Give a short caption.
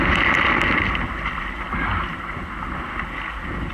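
Ocean surf and water rushing and splashing around a surf kayak's bow.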